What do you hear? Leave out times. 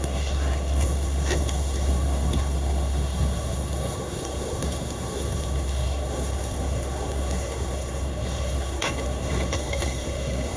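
Wood fire crackling.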